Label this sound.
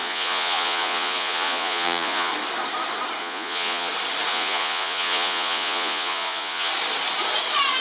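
running water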